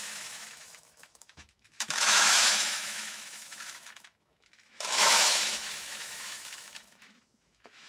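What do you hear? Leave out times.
Dried pinto beans poured into empty plastic five-gallon buckets.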